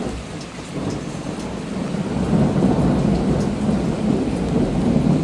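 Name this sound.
thunder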